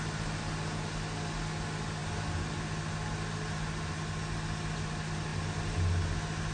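Steady low machine hum over an even hiss, with a brief louder low rumble about six seconds in.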